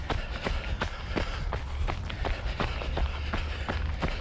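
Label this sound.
footsteps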